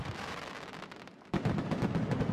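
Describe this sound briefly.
Fireworks display: sharp bangs of bursting shells with dense crackling, starting suddenly.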